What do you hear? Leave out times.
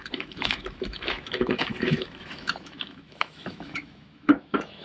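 Folding bike rolling over a gravel path.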